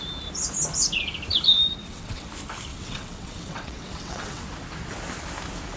Clooncoul, Co. Clare, Ireland - binaural recording demonstration, Co. Clare, Ireland
demonstration binaural recording method
County Clare, Munster, Republic of Ireland, 17 May 2013